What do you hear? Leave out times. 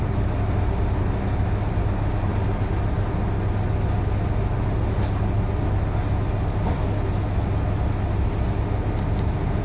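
Inside a moving double-decker bus: a steady low engine hum and road noise.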